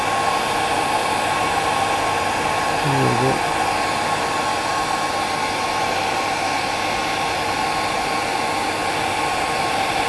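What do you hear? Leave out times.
Handheld hair dryer running steadily with a constant whine, blowing the fly's wing fibres back.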